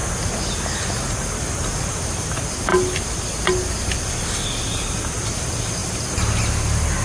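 Steady high-pitched chirring of insects, with two short clicks a little under a second apart about three seconds in.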